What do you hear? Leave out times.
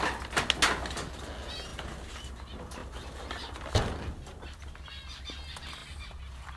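A mixed flock of small aviary finches chirping and calling.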